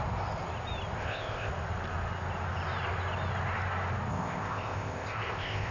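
Outdoor ambience: a steady low rumble with small birds chirping now and then, and a couple of soft knocks at the very start.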